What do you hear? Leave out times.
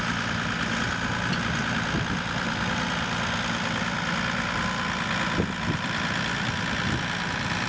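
Ford 7840 tractor's diesel engine running steadily under load as it pulls a reversible plough through stubble, with a few brief knocks along the way.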